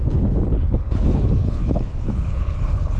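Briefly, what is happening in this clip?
Wind buffeting the microphone of a camera on a moving road bicycle: a steady low rumbling rush.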